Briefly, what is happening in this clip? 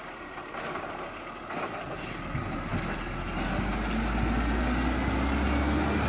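A garbage truck's engine running.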